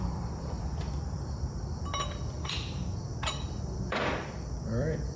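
A few clicks and knocks as a heavy metal CNC spindle and its parts are handled on a workbench, the loudest knock a little past halfway, over a steady background hum.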